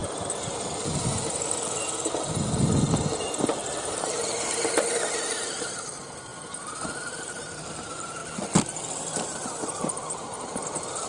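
Axial SCX10 RC crawler driving over a dirt trail: its tyres crunch over loose soil, and its electric motor and gears whine, rising and falling in pitch in the second half. One sharp click about eight seconds in.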